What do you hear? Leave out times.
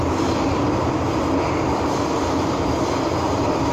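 Steady running noise inside an MTR M-Train metro car travelling at speed through a tunnel: a loud, even rumble and rush of wheels and motors.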